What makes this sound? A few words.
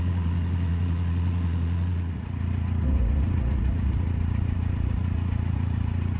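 boat engine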